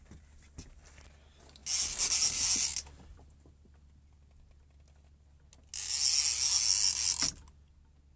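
Boat fishing reel's ratchet clicking rapidly in two bursts, one of about a second and a longer one of about a second and a half, while the rod is bent hard under a hooked fish.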